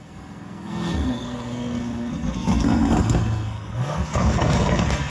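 Lamborghini Urus's twin-turbo V8 accelerating past, its exhaust note growing louder and rising in pitch, with a few sharp cracks from the exhaust; the sound cuts off suddenly near the end.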